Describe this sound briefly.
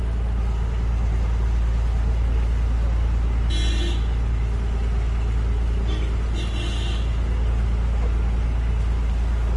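An engine running with a steady low drone. Three brief high-pitched tones stand out above it.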